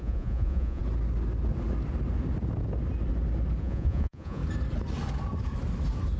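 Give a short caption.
In-cabin driving noise of a Maruti Alto on the move: steady engine and road rumble, heavy in the low end.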